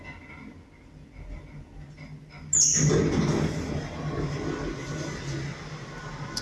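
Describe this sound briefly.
ATLAS Excell traction elevator.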